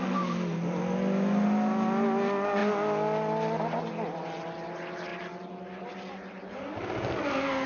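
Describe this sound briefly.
Drag-racing cars accelerating hard at full throttle, the engine pitch climbing through each gear and dropping back at each upshift, several times over.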